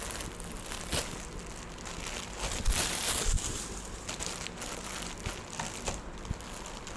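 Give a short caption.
Crinkly plastic gift wrapping and a plastic mailer bag rustling and crackling as they are handled and opened by hand, with a few sharp, louder crackles.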